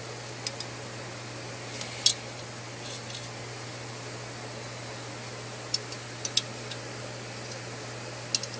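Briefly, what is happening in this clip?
Steady low machine hum.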